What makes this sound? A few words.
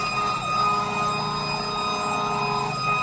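fire engine siren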